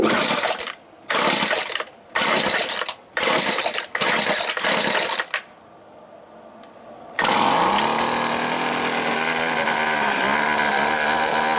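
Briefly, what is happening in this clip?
Two-stroke gas string trimmer (weed eater) being pull-started on full choke after priming: a series of quick starter-cord pulls.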